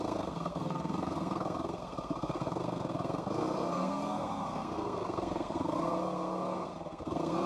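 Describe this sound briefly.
Yamaha WR250F's 250 cc four-stroke single-cylinder engine on low-speed throttle over rocks, revving up and falling back again and again.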